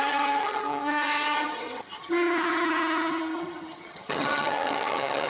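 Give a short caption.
Train horns sounding long, steady chords, one after another across abrupt cuts.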